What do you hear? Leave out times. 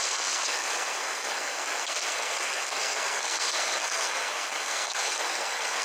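Fast river current flowing steadily around the wader.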